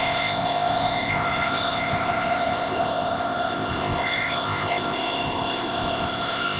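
Four-sided wood planer (moulder) running steadily while a strip of wood feeds through and is planed, with a constant whine from its motors and cutterheads over dense machine noise.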